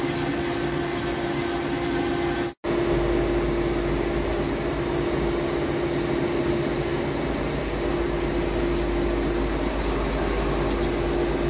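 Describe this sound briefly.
Heavy CNC lathe running while turning a steel roll shaft.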